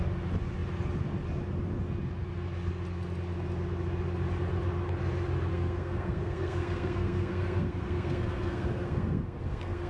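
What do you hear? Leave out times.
Komatsu D61PX crawler dozer's six-cylinder diesel engine running steadily under load as the machine works a topsoil heap, a low steady drone.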